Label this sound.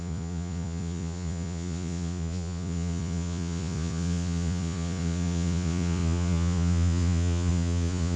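motor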